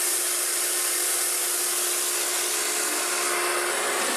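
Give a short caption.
Kärcher K2 electric pressure washer running, a steady motor and pump whine under the hiss of water jetting from a round surface-cleaner attachment pressed onto a soapy rug.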